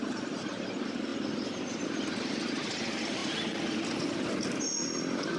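A small commuter motorcycle's engine running at a distance as it is ridden slowly, with its pitch rising and falling near the end.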